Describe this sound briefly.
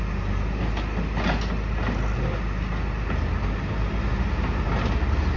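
Diesel tipper truck's engine running while its hydraulic hoist raises the load bed to dump soil.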